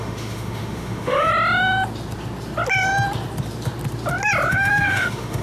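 Calico cat meowing three times: a rising meow about a second in, a short one a second and a half later, and a longer one of about a second near the end.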